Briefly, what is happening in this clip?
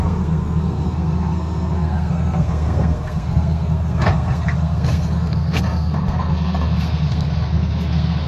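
Tata Hitachi crawler excavator's diesel engine running steadily under load as its bucket digs into a rocky hillside. Sharp knocks of the bucket against rock and stone come several times at irregular intervals.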